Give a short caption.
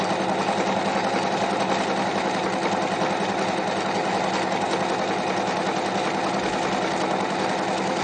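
Pfaff domestic electric sewing machine sewing a zigzag stitch along a raw fabric edge to neaten it, with no backstitching.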